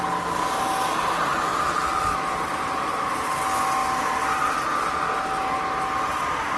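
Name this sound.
vacuum cleaner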